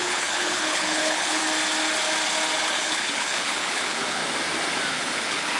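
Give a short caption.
Class 156 Super Sprinter diesel multiple unit pulling out and running past.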